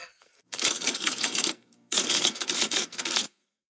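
Typewriter keys clacking in two rapid runs of about a second each, with a short break between them, then cut off into silence.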